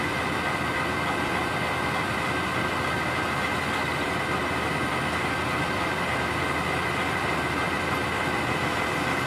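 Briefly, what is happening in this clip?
Urraco 75 mobile shredder running steadily as it processes wood waste: an even machine drone with a steady high whine over it.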